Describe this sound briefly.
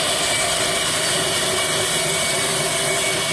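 Sawmill's vertical band saw running and ripping rain tree wood into planks.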